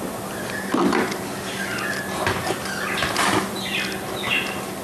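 Clear plastic packaging insert being handled: two sharp clicks about a second in, then faint rustling.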